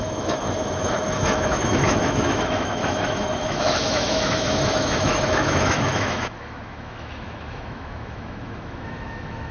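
Modern low-floor electric tram passing close by on street track, a steady whine with a few sharp wheel clacks and a high hiss building in the middle. It cuts off abruptly about six seconds in, leaving quieter street sound.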